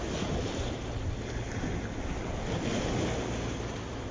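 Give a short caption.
Small sea waves breaking and washing over a rocky, pebbly shore, with wind buffeting the microphone.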